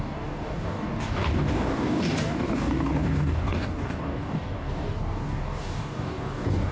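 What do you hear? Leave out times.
Steady low rumble inside a Bombardier-built R62A subway car on the move.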